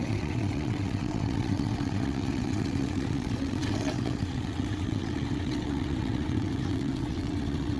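Vintage grey Ferguson tractor's engine running steadily as it pulls a two-furrow mouldboard plough through the soil.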